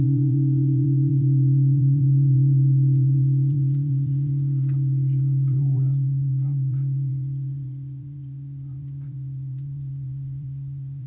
Rue de l'Église, Flines-lès-Mortagne, France - Flines-Lez-Mortagne (Nord) - église
Flines-Lez-Mortagne (Nord)
église - Tintement manuel cloche grave